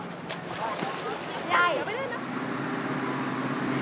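Outdoor river ambience: a steady wash of shallow flowing water and splashing, with distant children's voices and one raised call about two seconds in. A steady low hum comes in during the second half.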